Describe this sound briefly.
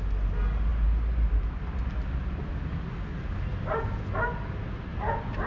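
A dog barking in short sharp barks.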